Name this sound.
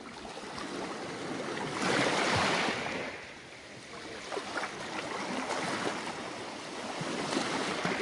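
waves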